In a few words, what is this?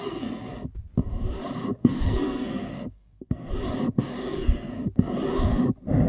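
soundtrack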